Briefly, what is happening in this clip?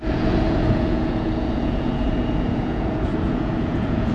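Steady airport apron noise from jet aircraft.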